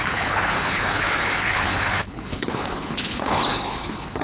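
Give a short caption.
Tennis rally: sharp pops of rackets striking the ball.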